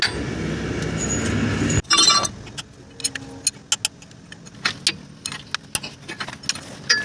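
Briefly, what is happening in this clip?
Steel hand tools clinking against an engine's timing gears and bolts.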